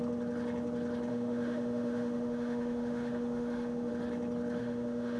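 Brastemp 16 kg BWK16 washing machine in its spin cycle: a steady motor hum with a constant whine, the drum spinning at a constant speed.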